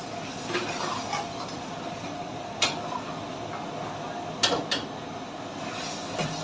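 Metal ladle stirring and scraping in a wok over the steady roar of a commercial kitchen range, with sharp clanks of ladle on wok about three seconds in and twice close together near five seconds.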